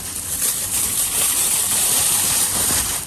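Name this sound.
pepper mill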